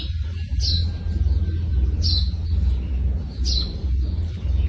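A bird chirping: four short, high, falling chirps a second or so apart, over a steady low rumble.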